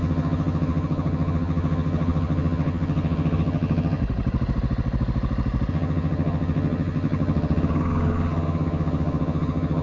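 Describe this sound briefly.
KTM 690 SMC R single-cylinder engine breathing through a Leovince SBK aftermarket exhaust, running steadily on the move with a quick pulsing beat.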